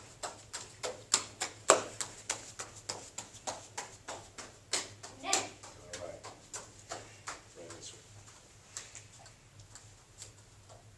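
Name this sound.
footsteps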